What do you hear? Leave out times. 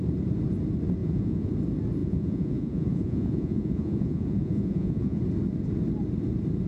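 Steady, low cabin roar of a Boeing 737-400 on final approach with flaps extended: engine and airflow noise heard inside the cabin. It holds even throughout.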